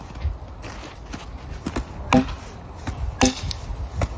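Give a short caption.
Axe chopping into a log lying on the ground, bucking it through: about eight sharp blows at an uneven pace.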